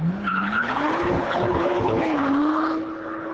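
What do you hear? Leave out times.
BMW performance cars' engines and exhausts under hard acceleration: first a rising engine note stepping up through several quick gear changes.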